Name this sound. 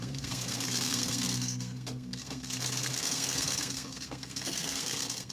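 sewing machine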